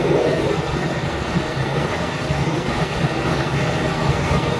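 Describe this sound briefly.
New Holland TS6020 tractor's diesel engine running steadily under load while pulling a corn planter through the field.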